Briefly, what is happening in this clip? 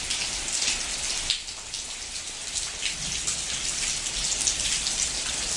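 Heavy rain pouring steadily onto a flooded courtyard and thatched roofs, a dense hiss of drops splashing into standing water.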